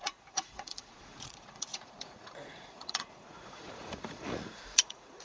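Irregular sharp metal clicks and clinks from a hand wrench snugging the rear brake caliper carrier bolts, which are not yet torqued.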